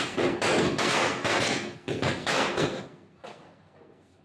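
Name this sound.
firecracker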